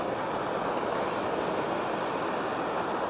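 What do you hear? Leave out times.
Hand-held gas torch burning with a steady rushing noise. It is playing a blue flame on a steel part to heat it until solder melts around brass pins.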